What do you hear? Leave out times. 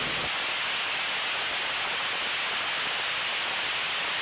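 Loud, steady rushing noise from a moving motorcycle: wind buffeting the phone's microphone along with road noise.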